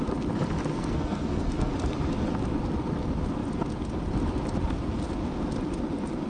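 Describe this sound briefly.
Longboard wheels rolling on pavement: a steady, coarse rumble.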